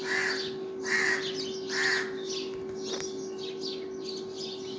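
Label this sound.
crow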